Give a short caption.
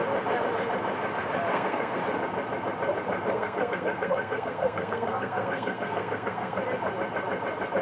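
Hankyu 9300 series electric train running, heard from the front car.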